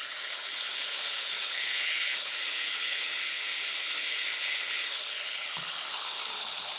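Angle grinder with a 1 mm slitting disc grinding a peened rivet head down flush with a steel armour plate to hide a filled rivet hole. Steady, high-pitched grinding of disc on metal, easing off a little near the end.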